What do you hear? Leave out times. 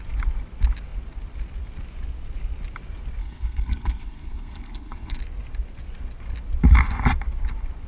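A cyclocross bike riding fast on a dry dirt singletrack: wind rumbling steadily on the helmet camera's microphone, with the bike rattling and knocking over bumps.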